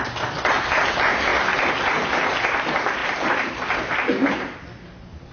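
Audience applauding: the clapping starts suddenly and dies away after about four and a half seconds.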